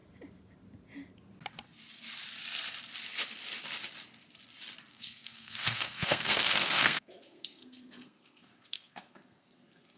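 Thin plastic grocery bags crinkling and rustling as groceries are handled and lifted out, for about five seconds, stopping abruptly. A few faint clicks follow.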